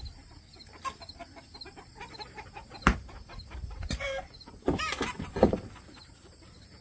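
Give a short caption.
Chickens clucking and cheeping in short scattered calls, with a few sharp knocks that are louder than the calls.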